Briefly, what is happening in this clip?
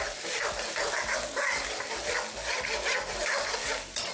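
Eggs sizzling in hot oil in a black wok while a silicone spatula stirs and breaks them up into scrambled eggs.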